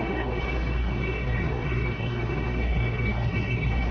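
An alarm sounding continuously as several steady, unchanging high tones over a low hum.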